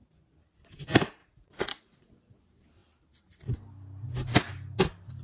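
Kitchen knife clicking against a ceramic plate while a soft peeled persimmon is cut into pieces: about six sharp clicks, spaced irregularly. A low steady hum comes in about three and a half seconds in.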